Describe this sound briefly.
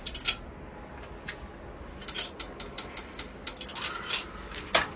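Bicycle freewheel ratchet clicking as the wheel coasts down. A fast run of clicks over a whir gradually slows to single clicks spaced well apart.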